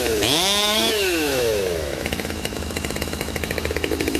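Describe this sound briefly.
Two-stroke gas chainsaw running. It is revved up and let fall back to a lower speed about half a dozen times.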